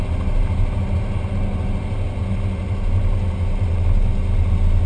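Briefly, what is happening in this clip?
VW Type 2 bus's air-cooled flat-four engine running steadily as the bus rolls along at low speed, heard from a camera mounted on the bus.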